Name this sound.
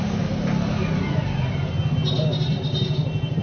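traffic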